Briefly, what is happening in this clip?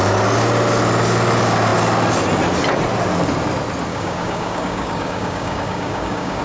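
Tatra 8x8 trial truck's diesel engine running under heavy load as the truck crawls up a steep bank.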